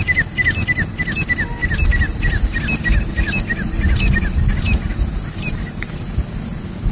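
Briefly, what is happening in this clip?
Grey francolin calling: a few scattered short notes.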